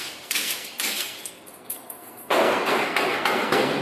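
Handgun shots on an indoor range, a quick string of sharp reports about half a second apart, each followed by an echo off the range walls.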